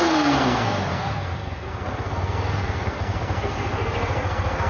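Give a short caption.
2023 Yamaha R15M's 155 cc single-cylinder four-stroke engine idling through its stock exhaust, with throttle blips.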